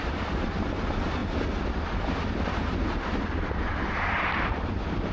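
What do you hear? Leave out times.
Steady road and wind noise of a car driving at speed, over a low rumble of engine and tyres.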